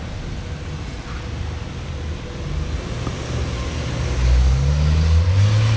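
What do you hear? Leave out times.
Road traffic: motor vehicles passing on the street over a steady low rumble.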